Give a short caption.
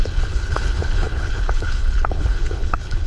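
Skis running and scraping over snow during a descent, with frequent sharp clicks and scrapes, under a heavy low rumble of wind on the GoPro's microphone.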